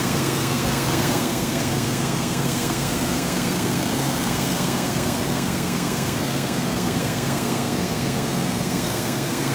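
Carpet extraction wands drawing air and water up through long vacuum hoses as they are pulled over carpet: a steady rushing hiss with a low hum underneath.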